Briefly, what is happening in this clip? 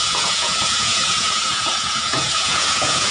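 Crushed shallots and green chillies frying in hot oil in a pan: a steady sizzle.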